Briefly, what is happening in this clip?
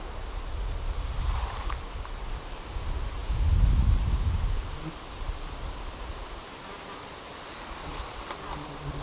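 Flying insects buzzing close to the microphone around flowering ragwort.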